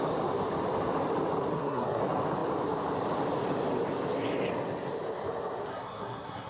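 Electric multiple unit (EMU) local train passing at speed close by, its coaches and wheels rumbling steadily on the track; the sound fades over the last couple of seconds as the end of the train goes by.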